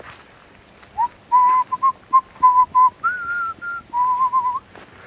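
A person whistling a short run of notes, starting about a second in: several short notes at one pitch, a higher held note, then a wavering note.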